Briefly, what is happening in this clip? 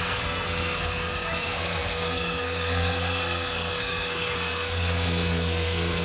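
An electric motor of a cleaning tool running steadily with a hum and whine.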